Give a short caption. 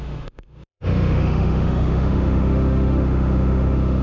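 Motor vehicle engine running steadily and loudly under load close to the microphone.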